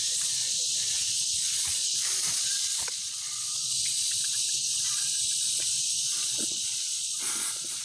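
Steady, high-pitched chorus of insects in hillside vegetation, with a low rumble of wind and handling on the microphone underneath; it fades out at the end.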